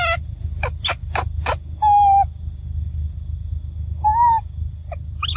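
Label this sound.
monkey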